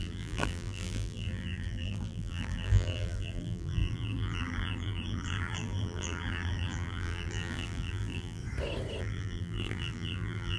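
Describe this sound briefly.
Outdoor riverbank ambience.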